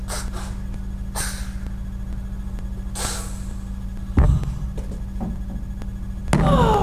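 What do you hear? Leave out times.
Sword swung through the air in several short swishes over a steady low electrical hum.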